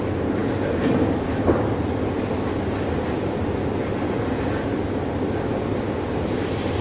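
Steady rumbling room noise throughout, with a single sharp click about one and a half seconds in and a short stretch of cloth rustling near the end as an apron is put on and tied.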